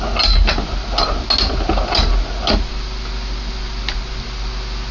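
Sharp, irregular metallic clicks and taps as a hand tool works the brass pipe fittings of a forge burner held in a bench vise. About seven come in the first three seconds, then one faint one about four seconds in.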